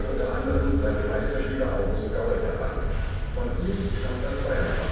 Köllnischer Park, Märkisches Museum, Berlin - walking, Berlin 1945/46 on the walls ...
Sonopoetic paths Berlin